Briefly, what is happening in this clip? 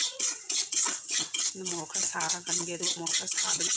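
Metal spatula scraping and clinking against a stainless steel kadai as crumbly food is stirred and turned, in quick, irregular strokes.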